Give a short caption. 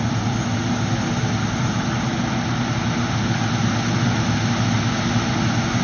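Claas Lexion combine harvesters cutting wheat: engines and threshing gear run in a steady drone, with a thin high whine. The drone grows gradually louder as the machines draw closer.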